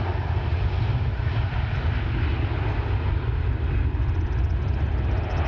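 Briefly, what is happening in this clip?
Bombardier CRJ-700's two rear-mounted GE CF34 turbofans spooling up to take-off thrust.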